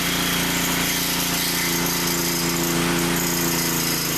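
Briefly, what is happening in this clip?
Small single-cylinder gas engines running steadily with no oil in the crankcase, treated only with oil additive. The Lucas-treated engine is starting to run hotter. The tone changes abruptly several times.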